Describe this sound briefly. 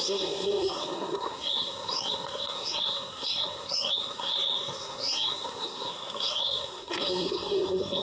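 Birds chirping.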